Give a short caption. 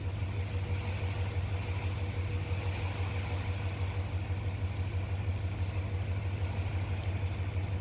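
Low, steady hum of a large idling engine with a fine even pulse, under the continuous hiss of heavy rain.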